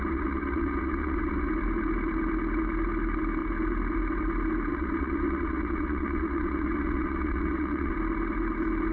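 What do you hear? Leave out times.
Honda CB500F's parallel-twin engine running at a steady pace, its pitch unchanging, with no gear changes or revving.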